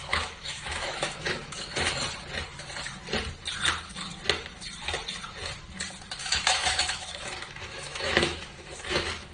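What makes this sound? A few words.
ice crunching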